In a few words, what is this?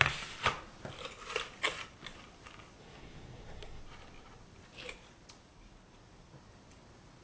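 knife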